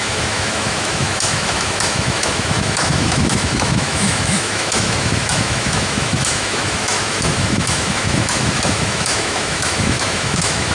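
Siemens WL air circuit breaker's closing spring being charged by hand: the charging lever is pumped and the mechanism gives a series of sharp clicks, irregular, a few a second, starting about one and a half seconds in, over a steady background hum.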